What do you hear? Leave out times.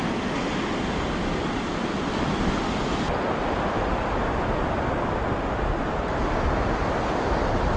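Surf breaking and washing over a flat sandy beach, a steady rushing noise, with wind on the microphone.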